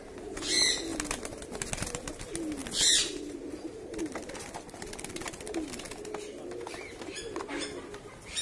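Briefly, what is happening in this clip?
Many caged pigeons cooing over one another without a break.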